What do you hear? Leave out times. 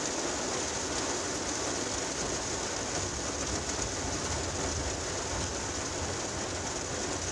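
Steady rain falling on a car's windshield, heard from inside the cabin as an even patter.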